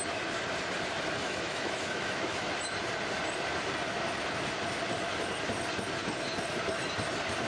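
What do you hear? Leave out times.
Train of MGR coal hopper wagons rolling past on the track: a steady, loud rumble and rattle of wheels on rail, with a continuous wheel squeal.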